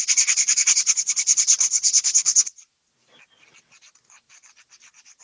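Sandpaper rubbed by hand in quick back-and-forth strokes across a disc being prepared so that paint will adhere. The sanding stops abruptly a little past halfway, leaving only faint light ticks.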